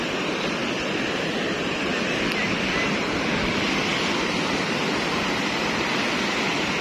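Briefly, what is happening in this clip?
Ocean surf breaking and washing up a flat sandy beach, a steady rushing noise.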